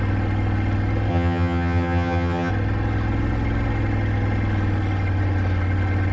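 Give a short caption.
Can-Am ATV engine running steadily under the rider on a trail ride.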